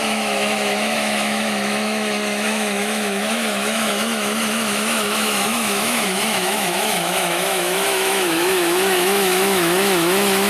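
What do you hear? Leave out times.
Diesel pickup truck engine at full throttle under load on a truck pull.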